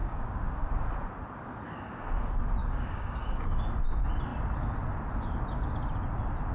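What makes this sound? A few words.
wind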